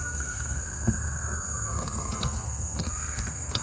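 A distant siren wailing, its pitch rising slowly and then falling, over a steady high drone of insects. A few faint sharp clicks come from the kayak seat's plastic strap buckles being handled.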